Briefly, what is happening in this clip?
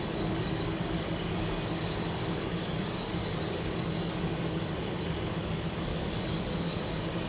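Steady jet aircraft engine noise: a constant rushing roar with a low hum and a thin high whine, unchanging in level.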